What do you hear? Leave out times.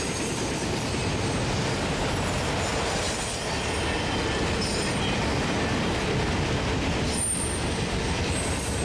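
Autorack freight cars rolling past: a steady rumble of steel wheels on rail, with brief high-pitched wheel squeals coming and going throughout.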